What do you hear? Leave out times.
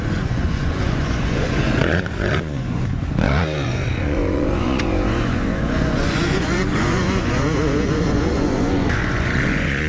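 KTM 250 SX-F four-stroke single-cylinder motocross engine running hard on a dirt track. Its pitch rises and falls over and over as the throttle is opened and shut through the turns and jumps.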